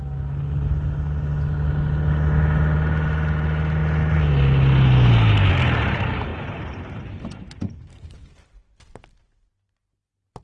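Maruti Gypsy jeep engine running as it drives up. Its pitch falls as it slows to a stop about four and a half to five and a half seconds in, with a hiss of tyres, then it dies away. A few light clicks follow near the end.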